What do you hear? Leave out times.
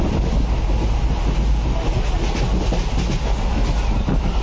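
Steady rumble and wheel clatter of an Indian Railways express train running at speed, heard inside a non-AC passenger coach.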